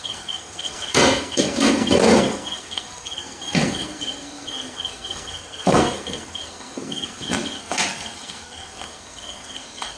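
A steel spoon knocks and clinks against a pan and spice jars, a handful of sharp taps as chilli powder goes into the chicken. Under them a cricket chirps steadily in quick, even pulses.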